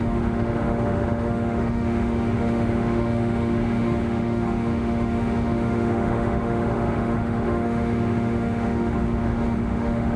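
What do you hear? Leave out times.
Aerolite 103 ultralight's engine and pusher propeller running steadily in flight, with wind rushing past the open cockpit.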